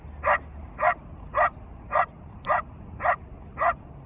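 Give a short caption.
A Belgian Malinois barks steadily at a helper standing in a blind, the hold-and-bark of IPO protection work. It opens with a quick flurry of barks.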